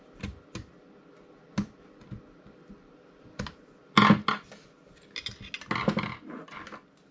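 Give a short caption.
Small metal parts and screws clicking and clattering as they are handled and fitted onto a coffee grinder's motor housing.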